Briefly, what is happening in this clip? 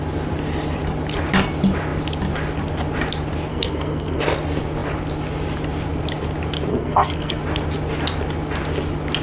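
Close-up eating sounds: chewing and wet mouth smacks of soft khichdi eaten by hand, with scattered sharp clicks from fingers and plate. A steady low hum runs underneath.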